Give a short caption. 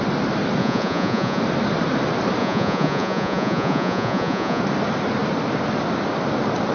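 Steady outdoor background noise, a low, even rumble and hiss like distant traffic, with a few faint, brief high ticks scattered through it.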